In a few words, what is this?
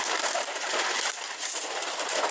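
pigeon wings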